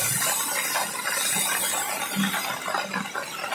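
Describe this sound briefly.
Rain falling steadily on a wet street and pavement, an even hiss.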